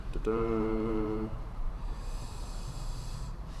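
A man's hum held on one steady pitch for about a second, then quieter room noise with a soft hiss of breath.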